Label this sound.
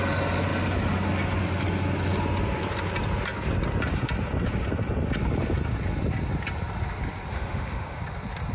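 tractor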